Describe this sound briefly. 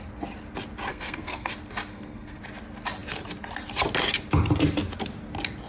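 Stiff paper rustling and crackling while being wrapped and pressed around a thin plastic cup, with scattered clicks and taps from the cup being handled.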